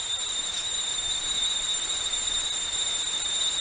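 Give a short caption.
Cicadas droning: one steady, high-pitched tone with a fainter tone above it, over an even hiss.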